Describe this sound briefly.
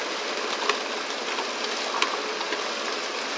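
Steady rushing noise of water spray and the moving fishing boat, with irregular sharp slaps and knocks as fish are jerked aboard on poles and land on the deck.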